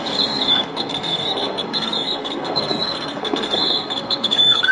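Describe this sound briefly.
Footsteps crunching through deep snow.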